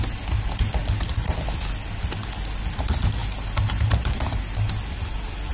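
Computer keyboard keys being typed, faint clicks in irregular bursts.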